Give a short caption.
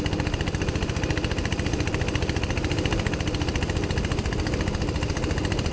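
Long-tail boat's engine running steadily under way, a loud, even hum with a fast, dense beat, as the boat travels across the lake.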